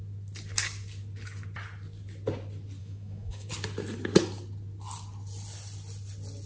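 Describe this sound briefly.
Glossy slime and clay being pressed and kneaded by hand in a glass dish.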